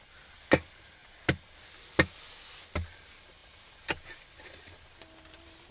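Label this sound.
impacts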